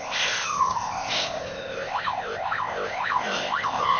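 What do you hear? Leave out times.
Police car siren in a fast yelp.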